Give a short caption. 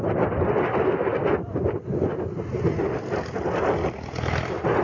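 Vintage racing car engines running and pulling away on a wet track.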